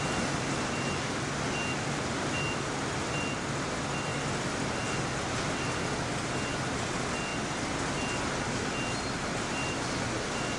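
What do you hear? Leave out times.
Steady loud din of newspaper mailroom machinery.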